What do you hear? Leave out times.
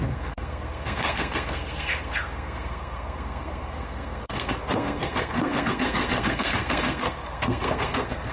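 A two-handled curved rocking knife chopping walnuts on a wooden board: rapid, irregular knocks and crunches as the blade rocks back and forth.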